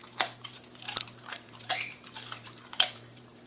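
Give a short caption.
American Staffordshire Terrier chewing and tearing at a whole raw turkey.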